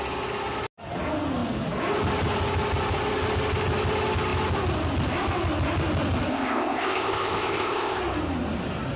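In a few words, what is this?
car engine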